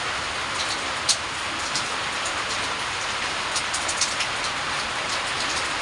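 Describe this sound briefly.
Steady hiss of background noise with a few faint, scattered clicks; no bird calls.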